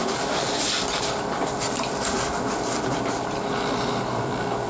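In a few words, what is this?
tissue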